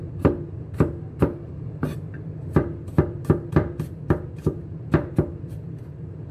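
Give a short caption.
Garlic cloves being chopped with a cleaver on a wooden chopping board. A few heavy knocks come first as the blade is pressed down on the cloves.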